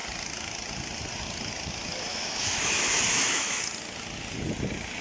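Surf washing on the shore, with a wave surging up about two and a half seconds in, and wind buffeting the microphone.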